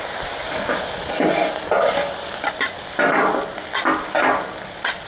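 Two wide metal spatulas scraping and clacking on a hot steel Feuerplatte griddle, tossing and mixing ground beef and vegetables in sauce over a steady sizzle. There are several separate scraping strokes, most of them from about one and a half seconds in, each with a sharp click of metal on metal.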